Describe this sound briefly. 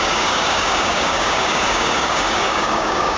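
Freight train passing close by.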